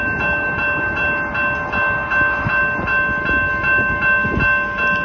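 Railroad crossing-signal bell ringing steadily at about three strokes a second while the gates rise, the sign that the crossing is clearing after the train has passed.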